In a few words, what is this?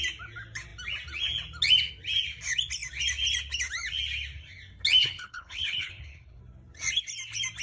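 cockatiel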